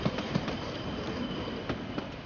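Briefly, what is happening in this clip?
Narrow-gauge railway carriages rolling past on the track: a steady rumble with irregular clicks from the wheels over the rails, fading as the last carriage goes by.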